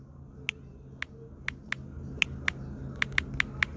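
Typing on a smartphone's touchscreen keyboard: about ten short, sharp key clicks at uneven intervals, over a low steady hum.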